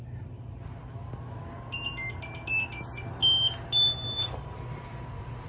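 Anycubic Kobra Plus 3D printer's buzzer playing its power-on tune as the printer boots: a quick run of about seven beeps of changing pitch, the last one held longest, over a steady low hum.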